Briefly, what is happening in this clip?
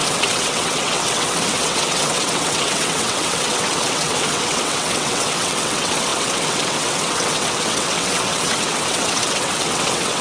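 Heavy rain falling steadily as a dense, even hiss.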